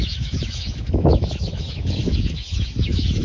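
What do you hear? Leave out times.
A flock of small songbirds chirping continuously in a dense, overlapping chatter.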